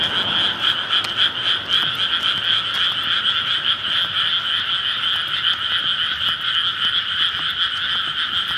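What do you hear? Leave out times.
Dense breeding chorus of many frogs in a flooded rice paddy, males calling to attract mates.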